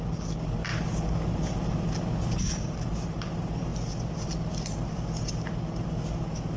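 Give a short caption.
Occasional soft clicks and knocks as watermelon chunks and seeds are handled over a plastic cutting board and dropped into a plastic blender jar.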